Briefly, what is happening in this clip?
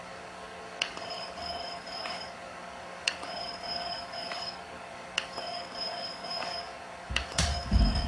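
Jeisys ULGEN HIFU device firing shots into the skin.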